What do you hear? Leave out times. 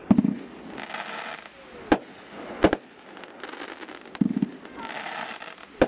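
Multi-shot aerial firework firing shot after shot.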